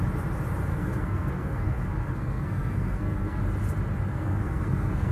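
Steady low rumble of a moving car heard from inside its cabin: engine and tyre road noise while driving on a winding paved road.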